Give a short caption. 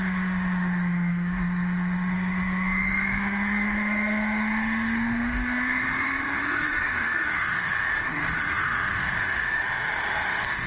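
Yamaha R1 inline-four sport bike engine at track pace, heard from on the bike with wind rush.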